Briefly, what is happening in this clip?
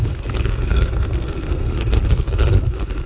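Bicycle riding over a gravel forest track: tyres crunching and crackling on the loose gravel, with frequent small rattles, under heavy wind buffeting on the microphone.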